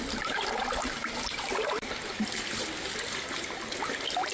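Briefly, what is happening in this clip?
Water trickling and dripping from a folding umbrella-style mesh fish trap as it is lifted out of a shallow stream, with small splashes into the water below.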